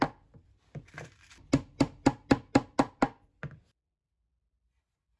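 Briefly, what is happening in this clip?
Hammer tapping small nails through a metal strip into a pine birdhouse.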